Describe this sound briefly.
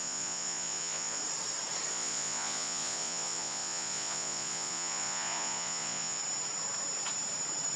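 Steady, high-pitched drone of insects, with occasional faint clicks and rustles of leaf litter.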